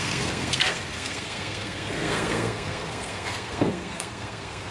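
Truck engine idling steadily in the street, with one brief louder sound near the end.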